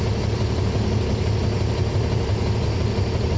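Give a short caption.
Caterpillar C13 diesel engine of a NABI 40-SFW transit bus, heard from the rear seat inside the bus, running steadily with a deep drone that holds one pitch, neither revving up nor dropping off.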